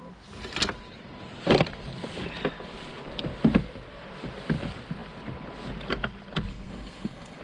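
Irregular knocks and clicks of gear and a caught fish being handled against a plastic fishing kayak, about a dozen sharp strikes at uneven gaps, the loudest two near the start and middle.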